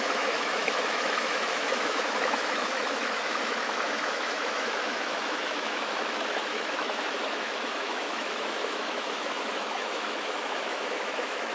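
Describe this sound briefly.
Small mountain stream rushing and splashing over rocks and little cascades, a steady rush of water.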